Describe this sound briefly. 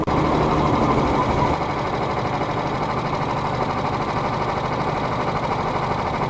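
Go-kart engine heard from the driver's seat while lapping.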